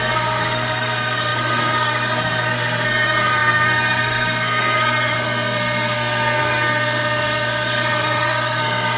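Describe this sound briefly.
Mori Seiki Duracenter 5 CNC vertical machining center running under power as its table traverses under the spindle: a steady mechanical hum with several high whining tones held throughout.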